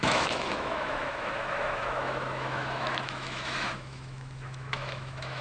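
A BMX bike landing a jump with one sharp thud under half a second in, then its tyres crunching and rolling over the packed dirt of the track, with a steady low hum underneath.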